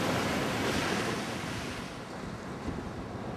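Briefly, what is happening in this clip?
Heavy storm surf breaking and churning over rocks, a loud steady rush, with wind buffeting the microphone; the waves are driven by a hurricane swell on a very large tide.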